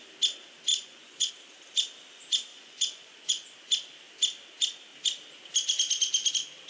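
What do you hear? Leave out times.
Hairy woodpecker pecking at a tree trunk.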